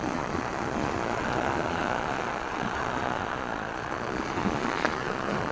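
Small waves breaking gently and washing up onto a sandy beach, a steady soft wash of surf. A brief click sounds about five seconds in.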